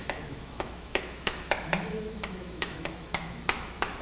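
Chalk tapping and scraping on a chalkboard as an equation is written: a dozen or so sharp, irregular taps as each number and sign goes down.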